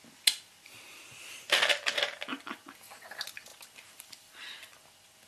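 Close handling noises: a sharp click, then a stretch of crackling rustles and small clicks, and a softer rustle near the end.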